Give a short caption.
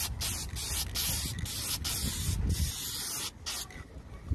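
Aerosol spray-paint can hissing in many short, quick bursts, with two brief pauses. Wind rumbles low on the microphone.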